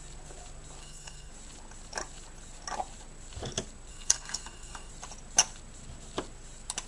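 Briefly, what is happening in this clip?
Loaded stripper clips of 7.62x54R rifle cartridges being pushed into a leather ammo pouch: scattered sharp metal clicks and taps.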